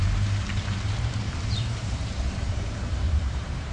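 Outdoor street ambience: a steady low rumble of traffic with a single short, falling bird chirp a little before the middle.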